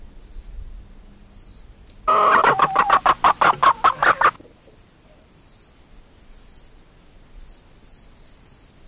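A hen clucking in a fast run of pulses for about two seconds, starting a little over two seconds in. Faint short high chirps come and go around it.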